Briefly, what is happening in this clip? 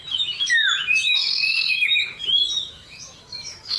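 Common iora (cipoh) calling.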